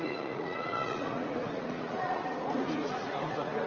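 Several people talking at once, voices close to the microphone, over a general crowd murmur.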